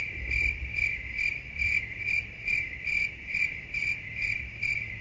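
Crickets chirping: a steady high trill that pulses evenly about twice a second.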